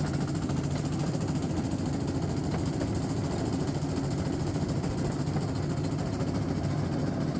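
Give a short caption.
Motorized railcart (speeder) running steadily down the track: a constant engine drone with the rattle and vibration of the cart rolling on the rails.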